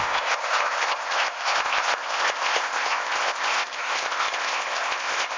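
Audience applauding, a dense patter of many hands clapping, with a dull low thump at the very start.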